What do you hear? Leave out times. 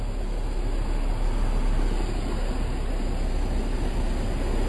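Jeep Grand Cherokee driving hard through a deep mud hole, its engine and the churning mud and spray making a loud, dense, steady rumble with a heavy low end.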